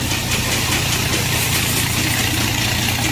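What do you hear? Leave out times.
Tractor-powered paddy threshing machine running steadily while bundles of rice are fed into its drum: a constant engine drone under the rushing, rattling noise of the thresher.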